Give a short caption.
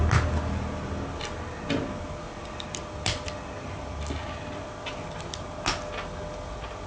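Plastic K'nex pieces clicking as they are snapped together and handled. There are scattered single clicks throughout.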